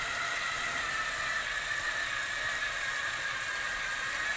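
Small electric motors of a Mould King brick-built Liebherr LTM 11200 mobile crane model running with a steady high whine as the model is driven back.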